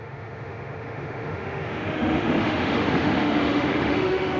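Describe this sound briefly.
Long freight train hauled by red SBB electric locomotives running through a station.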